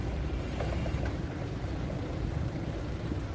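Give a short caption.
Diesel forklift engine running steadily.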